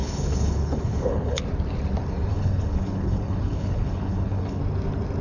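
Wind buffeting the microphone: a steady low rumble, with one sharp click a little under one and a half seconds in.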